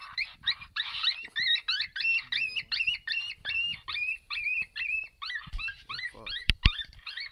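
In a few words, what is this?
coyote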